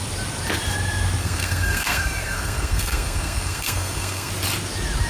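A distant rooster crowing once: a thin, drawn-out call that falls away at the end, over faint low rumble. A few faint, sharp clicks are scattered through it.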